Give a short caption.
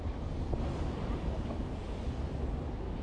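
Wind rushing over an action camera's microphone during a bike ride, a steady low rumble.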